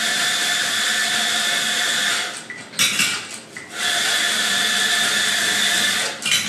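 Electric coffee grinder motor running in two bursts of a little over two seconds each, a steady whirring hum over a hiss, with short knocks and clatter between and after the runs.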